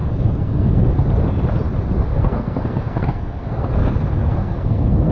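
Wind buffeting the camera's microphone while riding, a loud, rough low rumble with no clear engine note.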